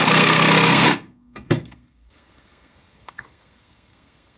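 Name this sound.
drill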